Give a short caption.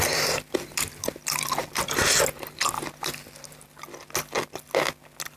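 Close-miked chewing of rice with spicy chicken and pork belly curry.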